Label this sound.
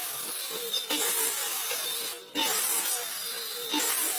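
miter saw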